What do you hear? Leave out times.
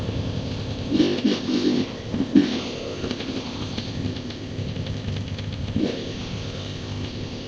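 Quad bike engine running under way on a dirt trail.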